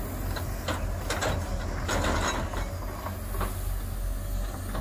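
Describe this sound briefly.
JCB 140 tracked excavator's diesel engine running steadily under working load as it digs.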